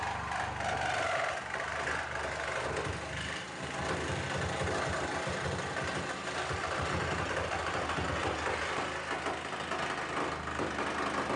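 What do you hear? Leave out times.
Machinery running steadily in a workshop, with irregular clattering knocks.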